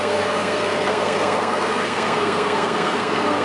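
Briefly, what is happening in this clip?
A motor vehicle or heavy machine engine running steadily, with a faint high whine that wavers up and down in pitch.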